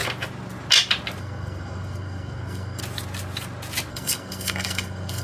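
A deck of oracle cards being shuffled by hand: cards sliding and flicking, with one sharp snap of the cards about a second in and softer scattered clicks after. A low steady hum runs underneath.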